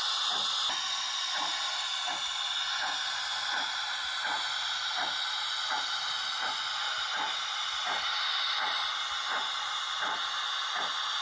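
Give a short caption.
Steam-locomotive sound from the Howes sound decoder in a Dapol Terrier model tank engine, playing through its small speaker.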